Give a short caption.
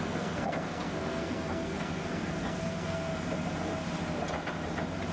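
Mori M60 foundation drill rig running steadily as it works its auger, its engine and drive making a loud, even mechanical sound.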